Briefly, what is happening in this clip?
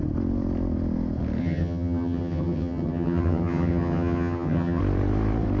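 Off-road trail motorcycle engine running under load, its pitch rising and falling as the throttle is worked.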